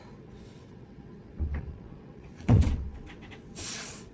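A climber's hands and feet knocking against the holds of a wooden climbing board, with a soft thud about one and a half seconds in and a heavy thump a little under three seconds in as the feet cut loose and swing. A short hissing breath out follows about a second later.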